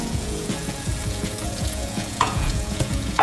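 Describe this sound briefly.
Spiced masala and fish heads sizzling in a pot as boiled cabbage is tipped in from a steel bowl.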